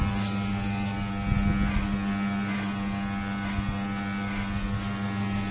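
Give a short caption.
Electric hair clipper running with a steady low buzz while cutting hair over a comb.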